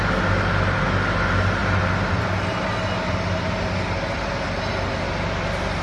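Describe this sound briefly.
Automatic chain link fence machine running steadily as it weaves wire mesh and winds it onto the roll.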